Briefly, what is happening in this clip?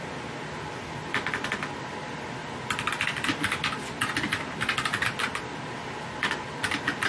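Typing on a computer keyboard.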